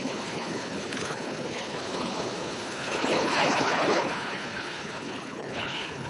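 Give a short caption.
Small waves washing up onto a sandy beach.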